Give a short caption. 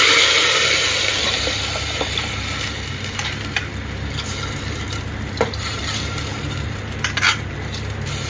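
Washed moong dal and rice, still wet, tipped into hot ghee and cumin in an aluminium pressure cooker.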